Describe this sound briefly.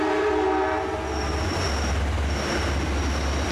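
An Amtrak passenger train led by a GE Genesis diesel locomotive passes close by with a heavy, steady engine and rail rumble.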